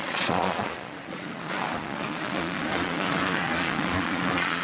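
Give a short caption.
Ice hockey play in a rink: skate blades scraping the ice and several sharp clacks of sticks and puck.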